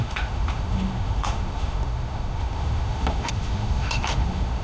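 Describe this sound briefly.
Hand-tool work on an engine: irregular clicks and clinks of a ratchet wrench and metal parts being handled, over a low steady rumble.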